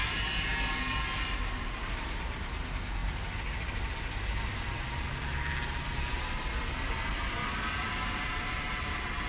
Av. General Marvá, Alicante, Spain - (19 BI) Walk through a busy promende
Binaural recording of a walk through General Marvá from Castel towards Marina.
Plenty of traffic, bikes engines, buses, some fountains on the way, etc.
Recorded with Soundman OKM + Zoom H2n
Alacant / Alicante, Comunitat Valenciana, España